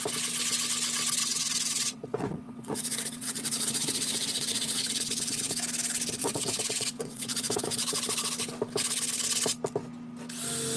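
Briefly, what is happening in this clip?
Coarse 60-grit sandpaper scrubbed by hand over a rusty steel hitch ball mount, in uneven strokes with brief pauses.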